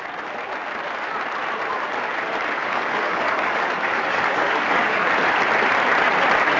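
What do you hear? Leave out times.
Silence.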